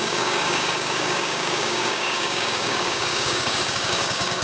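Honda 5 hp single-cylinder four-stroke engine running, belt-driving a compressor that sounds crunchy inside. In the last second or two the engine's beat grows slower and more distinct as it bogs down against the compressor, which is seizing.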